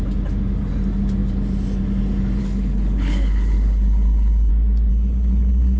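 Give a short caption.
Cabin noise of an Airbus A220-300 with its Pratt & Whitney PW1500G geared turbofans running.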